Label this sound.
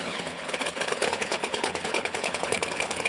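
car engine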